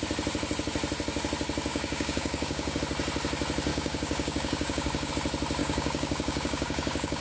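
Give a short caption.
Portable trailer-mounted band sawmill running steadily, its engine drive and band blade sounding as a log is fed through the cut.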